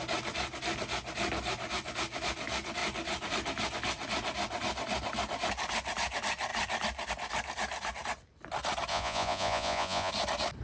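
Fast, steady rhythmic scraping, broken off briefly about eight seconds in and stopping about ten seconds in.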